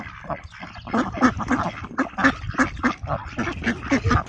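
Domestic ducks quacking in quick, repeated short calls, about three a second.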